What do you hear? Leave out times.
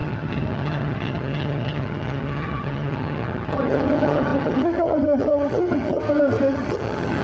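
International Harvester pulling tractor's engine running flat out under load as it drags a weight-transfer sled, a steady loud drone.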